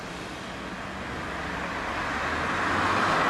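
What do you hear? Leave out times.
Street traffic.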